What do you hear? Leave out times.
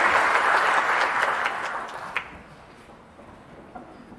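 Theatre audience applauding as the tenor soloist walks on stage.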